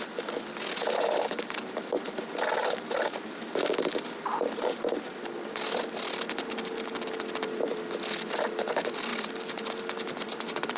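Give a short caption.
Small wire brush scrubbing steel nail setters wet with mineral spirits: quiet, irregular runs of short scratching strokes.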